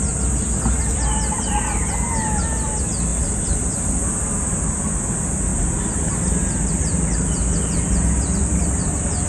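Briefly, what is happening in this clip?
Outdoor evening ambience.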